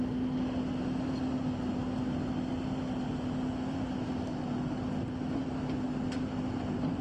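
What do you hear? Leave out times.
John Deere 120D excavator's diesel engine running steadily while the boom and bucket are worked.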